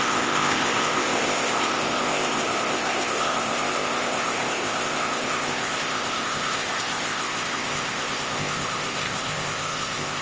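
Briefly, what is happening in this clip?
Heavy rain falling steadily, with runoff pouring off an awning edge and splashing onto a concrete ledge and the wet pavement.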